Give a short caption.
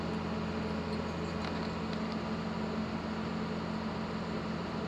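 Heavy diesel engine running steadily under load as the delimber drives onto the lowboy trailer.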